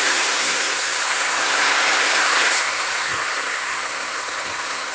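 Hot-oil tempering (tadka) of dried red chillies and curry leaves hitting a large pot of khichdi, sizzling loudly. The sizzle eases about three seconds in and slowly dies down.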